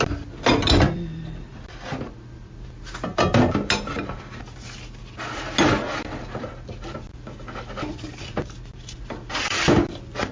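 Ceramic plates being handled, set down and slid on a stainless steel counter: a few scattered knocks and scrapes with quiet between, the loudest about half a second in and again near the end.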